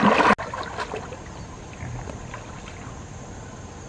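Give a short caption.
Water trickling and splashing.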